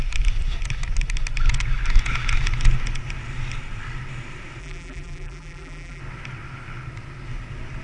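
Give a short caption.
Wind on the camera's microphone during a paraglider launch.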